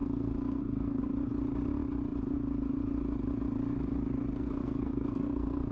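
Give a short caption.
Dirt bike's single-cylinder four-stroke engine pulling at steady, fairly high revs up a steep hill-climb track.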